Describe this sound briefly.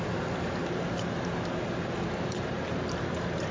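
Steady low drone of a loaded push convoy's diesel pushboat engine, with a broad wash of wind and water noise over it and a few faint light splashes of water at the bank.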